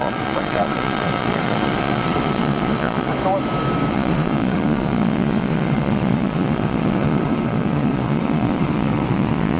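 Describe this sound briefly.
The four Pratt & Whitney F117 turbofans of a CC-177 (C-17) Globemaster III running at low taxi power: a steady, loud jet whine.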